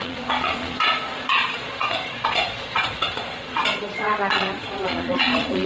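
A metal spoon scraping ground spice paste out of a jar and knocking against the rim of a wok, about twice a second, over onions sizzling in hot oil; near the end the spoon starts stirring the paste into the onions.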